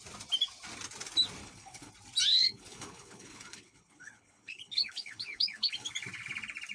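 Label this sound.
finch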